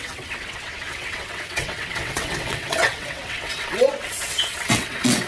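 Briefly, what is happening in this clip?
Whole pork leg (crispy pata) deep-frying in a wok of hot oil.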